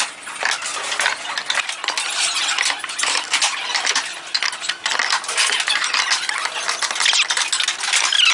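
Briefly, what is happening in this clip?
Thick plywood puzzle blocks knocking, scraping and clattering against one another and the sides of a wooden box as they are lifted out and fitted back in: a dense run of short wooden clicks and knocks.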